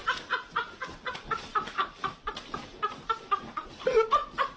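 A rapid run of short bird calls, about four to five a second, with a louder call a little past four seconds in.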